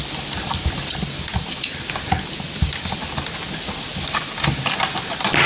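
Screwdriver loosening the screw that holds a Roomba's side brush: a run of small irregular clicks and ticks, with a louder click near the end.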